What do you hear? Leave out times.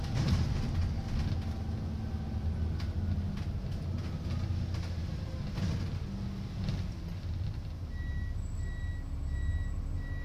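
Diesel engine of a Plaxton President double-decker bus running.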